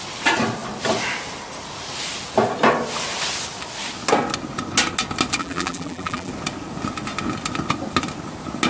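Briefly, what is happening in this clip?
Wood fire burning in a small titanium tent stove: a few knocks and rustles as the kindling catches.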